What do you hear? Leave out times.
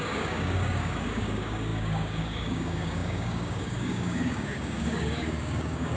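Street traffic, with a diesel city bus engine running close by under the voices of people around street-market stalls.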